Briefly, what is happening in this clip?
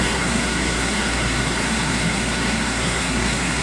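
BMW E46 M3's S54 straight-six engine started.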